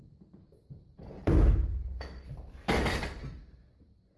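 Two loud thuds about a second and a half apart, each fading out over about a second in the echoing hall.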